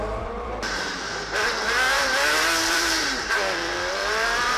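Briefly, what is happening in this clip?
Rage R80T buggy's engine revving up and down, its pitch rising and falling several times as it is driven around the track, heard from on board.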